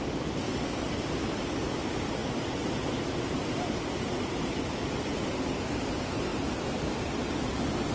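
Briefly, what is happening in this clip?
Whitewater creek rushing down a rocky cascade: a steady, even rush of fast water.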